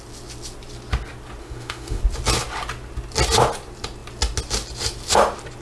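Chef's knife dicing a shallot on a plastic cutting board: irregular taps of the blade striking the board, with two louder strikes in the second half.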